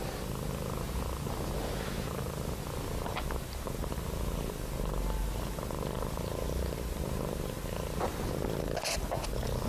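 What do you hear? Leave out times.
Cat purring steadily while kittens nurse, with a few short clicks.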